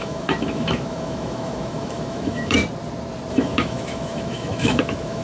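M14 barreled action clinking and knocking against its stock as it is slid and seated into place by hand: a handful of sharp metal clicks and knocks, the loudest about two and a half seconds in.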